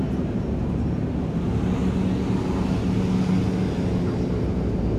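Steady low rumble of a large ferry's machinery at the quay, sped up to double speed, with a faint hum that grows stronger in the middle and fades again.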